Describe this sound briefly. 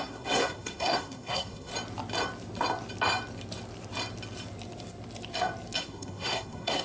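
A dog licking an empty ceramic plate on a tile floor, pushing it around so the plate knocks and clinks against the tiles in a string of short, ringing knocks.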